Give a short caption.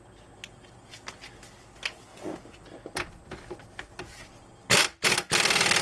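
Pneumatic impact wrench spinning a tie rod end's castle nut down in several bursts, two short, one longer.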